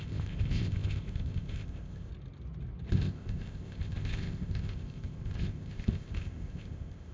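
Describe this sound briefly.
Motor vehicle travelling on a road.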